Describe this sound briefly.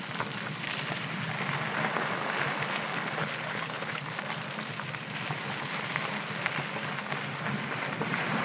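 Steady crunching hiss of mountain bike tyres rolling over a gravelly dirt trail, with small rattles and ticks from the bike and rushing air on the microphone.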